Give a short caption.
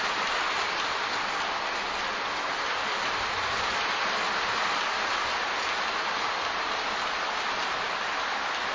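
0-gauge model trains rolling along the layout's track, a steady rushing noise with no pauses.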